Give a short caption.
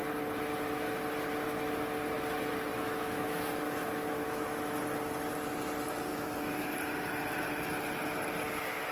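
Engine-driven threshing machine running at a steady pitch, with a constant hum and rushing noise as dried Job's tears stalks are fed in and threshed.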